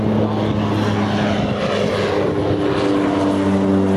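Propeller engine of a single-engine floatplane droning as it flies low overhead. Its pitch drops a little about three seconds in as it passes.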